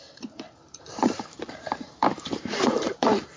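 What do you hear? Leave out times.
Indistinct talking close to the microphone, broken into short bits.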